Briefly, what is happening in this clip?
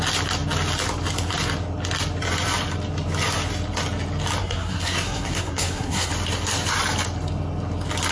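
Dense crackling and crinkling of hands handling things over a plastic basin, over a steady low hum.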